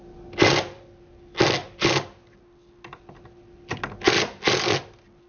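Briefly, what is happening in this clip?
Ridgid Gen5X brushless impact driver hammering a 1/2-inch lag bolt in a string of about nine short trigger bursts, seating the bolt head.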